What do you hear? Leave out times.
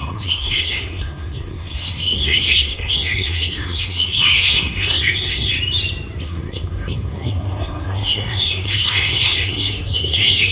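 Birds chirping in repeated bouts of quick, high calls, with a faint steady high-pitched hiss underneath.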